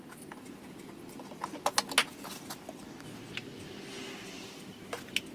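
Light, sharp clicks and taps: a quick cluster of four or five about one and a half seconds in, and three more near the end.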